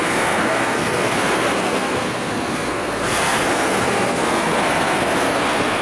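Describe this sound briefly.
Small sea waves breaking and washing up a stony shore.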